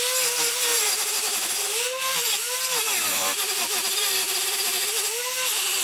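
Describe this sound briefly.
Angle grinder with a chainsaw-chain carving wheel cutting into a pine log, stripping off bark and cutting down a knot. The motor's pitch sags as the wheel bites into the wood and rises briefly each time the load comes off, about half a dozen times.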